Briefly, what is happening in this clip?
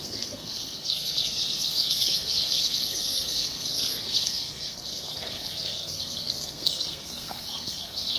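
Countryside ambience: a dense, steady high-pitched chorus of chirring.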